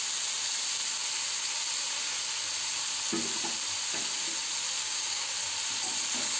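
Mixed shredded vegetables (cabbage, carrot, peas, spring onion) frying in hot oil in an aluminium kadai, a steady sizzle, with a few light knocks around the middle.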